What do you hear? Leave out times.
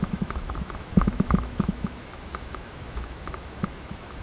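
Salsa Timberjack mountain bike rattling over a bumpy dirt trail.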